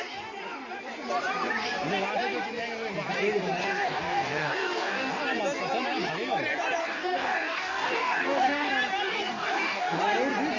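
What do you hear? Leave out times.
Several people talking over one another: continuous overlapping chatter.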